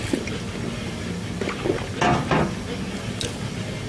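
A man drinking from a glass bottle, with quiet swallowing and small clicks, then two short sharp throat sounds about two seconds in, the second one smaller.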